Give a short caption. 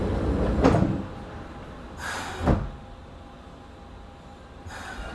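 A Kobe Municipal Subway 1000 series car's sliding passenger doors closing.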